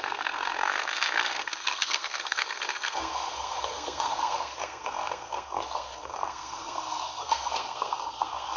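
Handheld battery milk frother whisking cream in a glass jug: a steady whirring with a wet, frothy rushing noise. The sound shifts and gains a low hum about three seconds in, then stops abruptly near the end.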